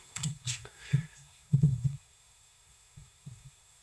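A few faint, irregular clicks from a computer keyboard and mouse while code is pasted into an editor. The loudest comes about two seconds in.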